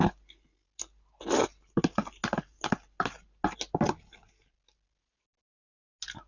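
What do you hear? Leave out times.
Close-up eating sounds: a wooden spoon scraping a plastic food container.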